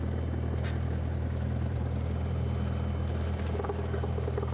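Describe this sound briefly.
Cessna 172's piston engine and propeller running steadily at low power while the plane taxis after landing, heard from inside the cabin.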